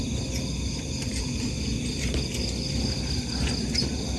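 Crickets chirping steadily in a pulsing high trill over a low rumble, with a couple of faint clicks, the sharper one near the end.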